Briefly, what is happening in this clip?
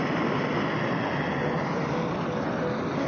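Gas torch flame running steadily at full burn: an even, unbroken rushing noise.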